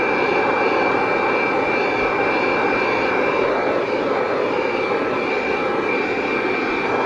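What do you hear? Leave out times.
Piranha PVC-4004 12-volt handheld car vacuum running steadily as it sucks dust and grit from the floor carpet: a rush of air with a steady high whine from the motor.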